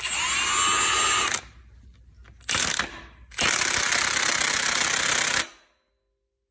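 Milwaukee cordless high-torque impact wrench in nut-buster mode, run on the crankshaft bolt of an engine's harmonic balancer. It goes in three bursts: about a second and a half with a whine that rises as the motor spins up, a brief blip, then a louder two-second burst that stops about five and a half seconds in.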